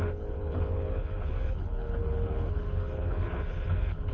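Wind buffeting the microphone aboard a yacht sailing under way, a steady heavy low rumble, with water rushing past the hull.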